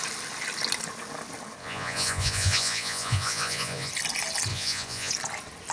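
Water poured in a stream into a metal kadai of browned chicken and potato masala, splashing steadily and thinning out near the end. This is the water going in to turn the fried masala into the curry's gravy. A few soft low thuds come in the middle.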